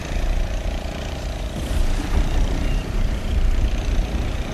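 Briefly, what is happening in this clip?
Outboard motor of a small wooden boat running as it heads out through breaking surf, mixed with the steady wash of waves and a heavy low rumble of wind.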